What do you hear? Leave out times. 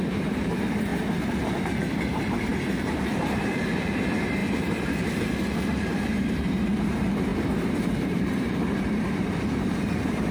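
Freight train of open gondola wagons rolling past on steel wheels.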